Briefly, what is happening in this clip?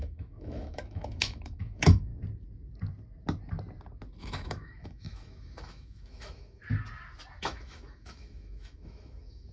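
A basketball bouncing on pavement, heard from indoors through an open door: a run of irregular thumps.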